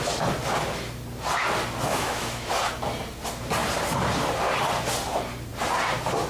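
A person rolling on a foam floor mat through hip-switch drills: irregular rustling of clothing and soft thumps of the body against the mat, with one heavier thud about four seconds in.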